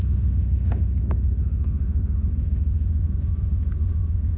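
A steady, deep rumble with a couple of light clicks about a second in; it cuts off suddenly at the very end.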